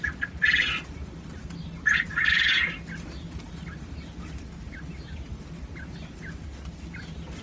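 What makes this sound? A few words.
quail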